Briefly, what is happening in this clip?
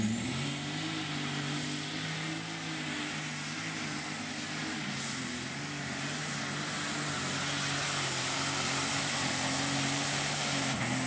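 John Deere pulling tractor's engine running wide open under load as it drags a weight-transfer sled.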